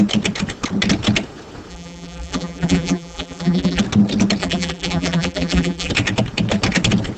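Typing on a computer keyboard: quick runs of key clicks, with a pause of about a second partway through.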